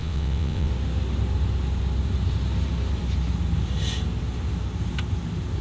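Steady low rumble of a car's engine and tyres on the road, heard from inside the cabin while driving. A brief hiss comes about three and a half seconds in.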